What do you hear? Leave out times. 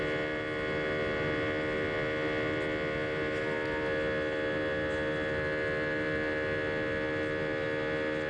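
Airbus A320 turbofan engines at climb thrust, heard from inside the cabin beside the engine: a steady drone of several held tones over a rushing noise.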